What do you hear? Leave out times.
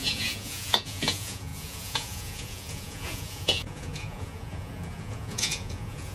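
Egg fried rice sizzling in a wok as it is stir-fried, with a steel ladle scraping and clanking against the wok at irregular intervals.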